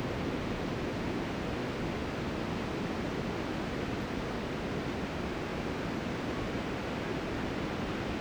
Soundscapes > Nature
Manzanita, 03/2025, waves from atop the dunes, beach ambiance
Waves from higher up, some beach goer ambiance, dog barking at me at 1:05
waves, passerby, dog, manzanita, wind, beach, oregon, water, field-recording, barking, ocean